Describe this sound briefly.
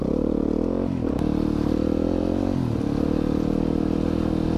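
Enduro dirt bike engine running under changing throttle, its pitch rising and falling again and again as the bike is ridden.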